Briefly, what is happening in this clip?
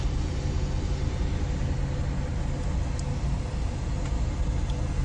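Ship's engines and machinery running, a steady low rumble with a constant hum heard from inside the vessel.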